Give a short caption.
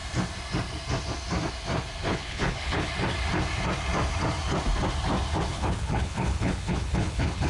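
Steam locomotive working a train past, its chuffing exhaust beats coming in a quick, steady rhythm.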